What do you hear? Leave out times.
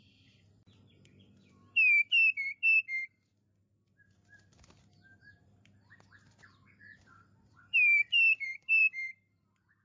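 Female white-rumped shama in breeding condition calling for a male.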